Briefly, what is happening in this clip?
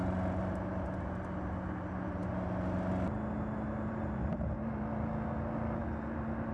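2025 Audi RS Q8 Performance's twin-turbo V8 on the road. It first cruises at a steady note over road noise.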